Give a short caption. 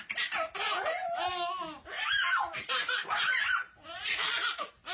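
Baby laughing hard in repeated bursts of belly laughter, with pug dog noises mixed in.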